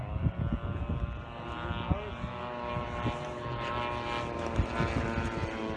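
Radio-controlled model warbirds flying past, their engines and propellers making a steady drone whose pitch sags a little toward the end. Wind buffets the microphone throughout.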